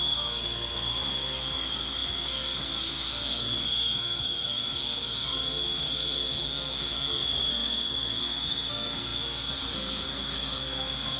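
Tormach PCNC 770 CNC mill side-milling metal bar stock with a 1/4-inch three-flute carbide end mill at 2500 RPM: a steady cutting noise with a constant high-pitched whine over it, unchanging as the cut feeds along.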